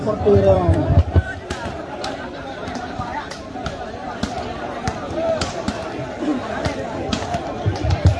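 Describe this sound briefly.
Volleyballs being spiked and slapping off the court in a warm-up hitting drill: an irregular string of sharp smacks.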